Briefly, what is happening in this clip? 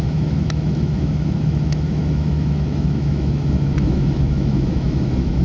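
Car on the move.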